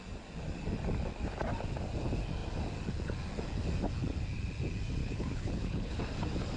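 Mountain bike ridden over a rough dirt trail: steady tyre rumble with frequent knocks and rattles from the bike over bumps, and wind on the microphone of a chest-mounted camera. A faint steady high whine runs under it.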